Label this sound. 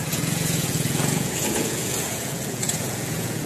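vehicle engine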